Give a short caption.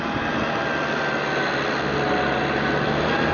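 Tractor engine running steadily under load while pulling a disc plough through wet mud, with a few louder swells of noise along the way.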